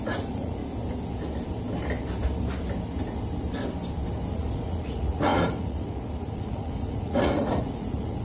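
Splined rear axle shaft of a Tao Tao 125cc ATV being worked by hand through the sprocket hub and axle carrier: a few short metal clunks and scrapes, the loudest about two-thirds of the way through, over a low steady hum.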